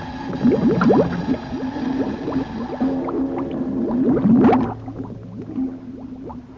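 Scuba air bubbles gurgling underwater, a quick run of short rising blips that is busiest in the first five seconds, with one big bubbling surge just before the five-second mark, then thins out, over a faint steady low hum.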